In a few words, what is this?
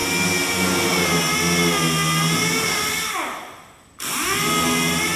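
power tool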